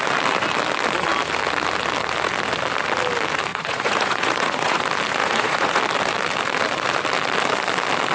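Rain falling steadily, a dense hiss of drops.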